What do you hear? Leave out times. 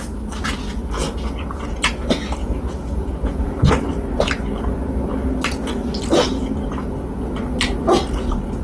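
Close-up eating sounds of jjajangmyeon noodles: chewing with many scattered wet mouth clicks and smacks.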